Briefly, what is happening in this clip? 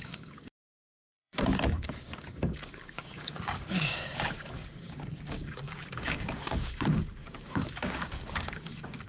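Repeated knocks and thumps on and around a plastic sit-on-top kayak, with water sloshing against the hull.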